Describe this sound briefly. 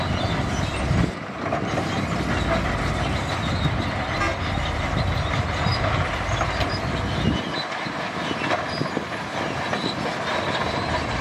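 Crawler dozer at work: a continuous metallic clatter with squeals, typical of steel tracks running over links and rollers. A low engine rumble swells and fades several times.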